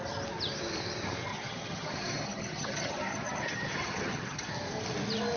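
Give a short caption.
Outdoor rural ambience: birds chirping in short falling calls.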